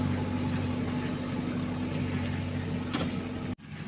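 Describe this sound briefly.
An engine running steadily with a low, even hum.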